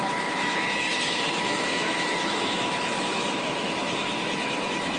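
UH-60 Black Hawk helicopter running steadily: a loud, even rush of rotor and turbine noise with a steady high whine over it.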